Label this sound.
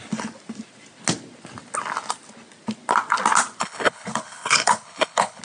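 slime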